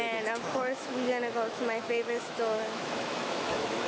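A person's voice in short phrases for the first three seconds or so, over a steady rushing noise.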